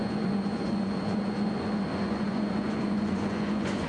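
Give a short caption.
Volvo B10BLE bus running on the move, heard from inside: steady engine and road noise with a thin, constant high-pitched whine over it, the bus's unexplained strange noise.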